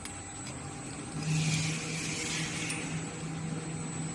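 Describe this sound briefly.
A steady low machine hum.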